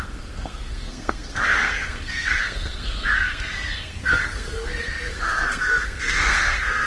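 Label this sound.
crow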